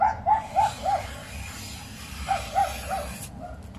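An animal's short, high-pitched yips: four quick ones in the first second, then three more about two and a half seconds in.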